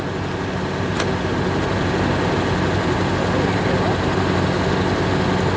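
Vehicle engine idling steadily, heard from inside the cab, a constant low hum.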